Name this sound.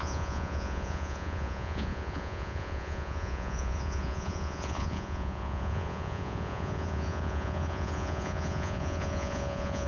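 heavy machinery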